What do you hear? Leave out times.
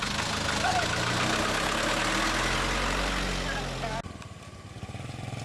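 A Toyota truck's engine running as the truck creeps past at close range, growing louder and deeper as it goes by.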